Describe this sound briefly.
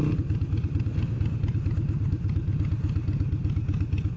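Harley-Davidson V-twin engine running at low revs with a steady, lumpy beat, heard from on the bike as it rolls slowly.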